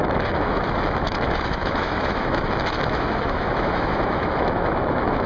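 Wind blowing across the microphone: a steady, loud rush of noise with no breaks.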